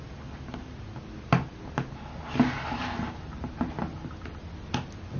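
Ring-pull tab on a metal sardine tin being lifted and worked by fingers: several sharp metallic clicks, with a short rasp about two and a half seconds in.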